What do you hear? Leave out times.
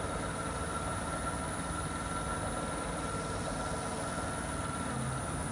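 Electric motor driving a worm gear screw jack, running steadily with a constant whine as the lifting screw retracts into the gearbox housing.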